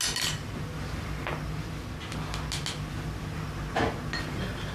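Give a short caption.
Scattered light knocks and clinks as a kitten bats and scrambles against a metal kettlebell and its chrome handle while chasing a feather wand toy.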